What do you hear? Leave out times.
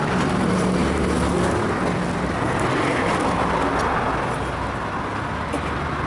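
Street traffic.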